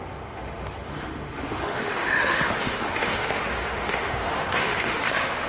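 Ice skate blades scraping and carving on a rink, growing louder from about one and a half seconds in as a skater closes in on the net. A few sharp clicks of hockey stick and puck come in the second half.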